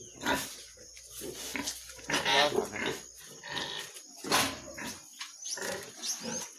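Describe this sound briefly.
Pigs grunting in short, irregular bursts.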